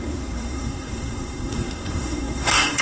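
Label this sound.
spoon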